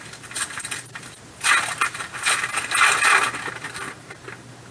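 Foil trading-card pack wrapper of 2021 Panini Prizm football being crinkled and torn open by hand, in a string of short crackly bursts, loudest between about one and a half and three seconds in.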